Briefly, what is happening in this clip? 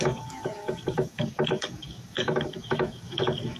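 Plastic handling clicks and knocks as a disc is fitted into a JFJ Easy Pro disc repair machine and its centre clamp knob is turned on the lid.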